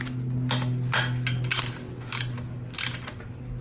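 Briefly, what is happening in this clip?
Torque wrench clicking and ratcheting as the GM TH350 valve body bolts are torqued down to about 156 inch-pounds, with a string of sharp, irregular clicks.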